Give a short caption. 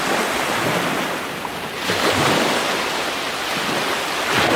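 Waves washing on a shore.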